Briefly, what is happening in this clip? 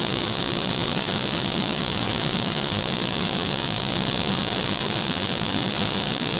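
Steady hum and hiss of rooftop air-conditioning units running, an even drone with no breaks.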